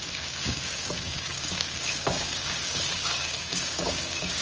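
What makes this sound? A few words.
stir-frying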